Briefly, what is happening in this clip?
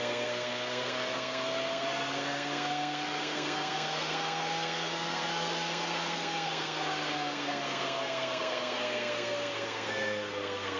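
A 3.5 hp brushed permanent-magnet DC motor spinning up under a home-built PWM motor controller and running free with nothing on its shaft. Its whine climbs in a few small steps.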